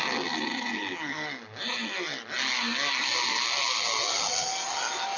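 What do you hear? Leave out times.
DeWalt DWD520 10-amp corded hammer drill boring a 5/32-inch masonry bit into a hard new clay brick. It starts suddenly and runs throughout.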